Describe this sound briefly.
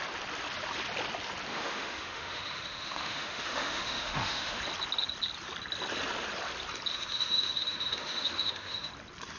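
Small waves washing against a muddy riverbank, in uneven surges.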